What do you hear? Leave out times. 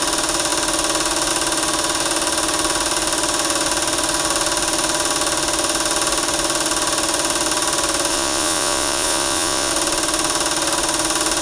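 Film projector running: a steady mechanical whir with a constant hum.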